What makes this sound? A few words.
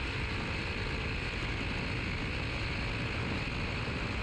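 dirt bike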